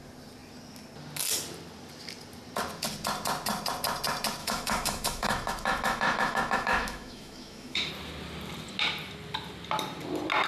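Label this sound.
knife chopping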